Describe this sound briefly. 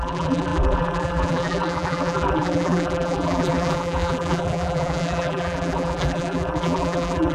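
Small engine of a motorized rail trolley running steadily as the trolley travels along the tracks, with a few faint clicks.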